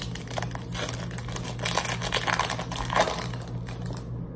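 Foil Pokémon booster pack wrapper being torn open and crinkled in the hands, a run of irregular crackling rustles that dies away about four seconds in, over a steady low hum.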